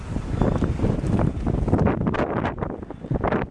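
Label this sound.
wind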